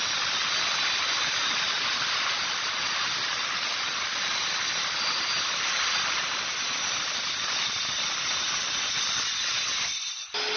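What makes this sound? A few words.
tile cutter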